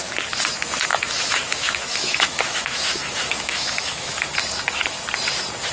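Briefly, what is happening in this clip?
Week-old French Bulldog puppies suckling at their mother's teats.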